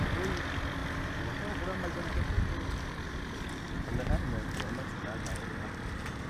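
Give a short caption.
Roadside traffic: a vehicle engine's steady hum.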